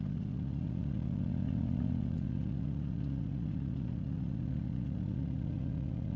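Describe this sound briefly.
Audi S3 8V's turbocharged 2.0-litre four-cylinder, stage 2 tuned with a cold air intake and downpipe, running at low revs with its pitch rising and falling a little under light throttle at low speed.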